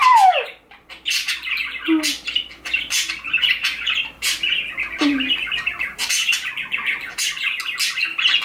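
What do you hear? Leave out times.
Pet budgerigars chattering nonstop: a steady stream of warbling, clicks and sharp squawks.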